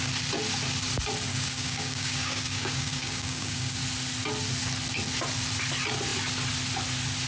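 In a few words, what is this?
frying onions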